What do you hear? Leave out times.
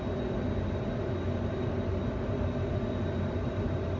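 Twin jet engines running steadily at takeoff thrust with bleed air off, heard from inside the cockpit as a constant drone.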